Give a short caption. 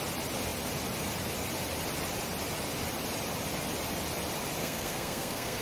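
Mountain stream rushing over rocks in white-water rapids.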